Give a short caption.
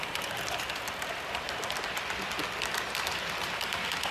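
Model railroad freight train rolling past close by on its track: a steady rattling rush of wheels on rail, dotted with many small clicks, growing and easing as the cars go by.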